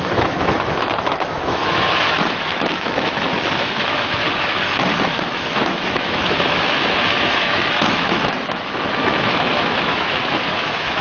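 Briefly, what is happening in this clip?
Aerial fireworks shells bursting in a rapid, irregular volley of sharp bangs.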